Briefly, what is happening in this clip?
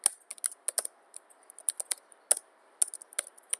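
Typing on a computer keyboard.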